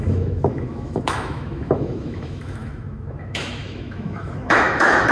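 Sharp taps of a ball being hit back and forth in a rally, about every 0.6 seconds at first. After a short lull, a quicker and louder run of taps comes near the end.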